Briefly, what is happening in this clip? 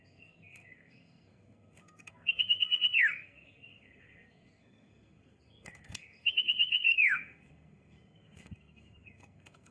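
Common iora singing.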